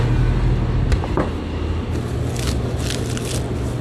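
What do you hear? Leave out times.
Gloved hands rolling raw pork belly around a herb-stuffed pork loin, making soft handling and rustling sounds over a steady low hum.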